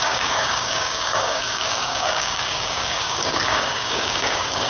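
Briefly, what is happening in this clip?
Hot oil sizzling in a kadai as cashew-almond paste is scraped in from a steel mixer jar, with a few light taps.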